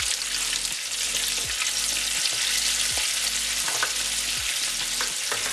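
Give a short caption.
Hot oil bubbling and sizzling steadily in a deep-frying pot as flour-coated pieces are lowered in.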